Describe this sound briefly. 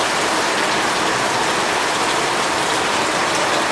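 Heavy rain falling steadily, splashing on wet ground and into water-filled metal basins.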